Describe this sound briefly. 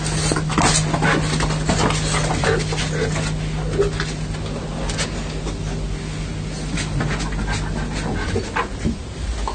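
Two young Dogue de Bordeaux dogs play-wrestling: panting and scuffling with irregular short clicks and rustles.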